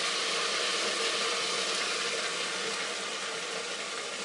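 Water running and splashing, a steady hiss that slowly fades over the last couple of seconds.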